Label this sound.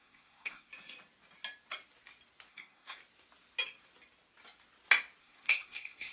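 clinking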